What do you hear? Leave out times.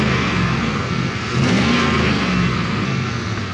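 2002 Chevy Suburban's V8 revved through a freshly fitted Cherry Bomb muffler.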